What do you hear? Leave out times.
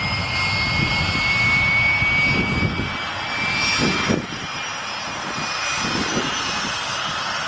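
Airbus Super Puma helicopter's twin turboshaft engines spooling up on the ground with the rotors turning: a steady turbine whine that rises smoothly in pitch, over the whoosh of the rotor. Irregular low thumps come and go through the first two-thirds.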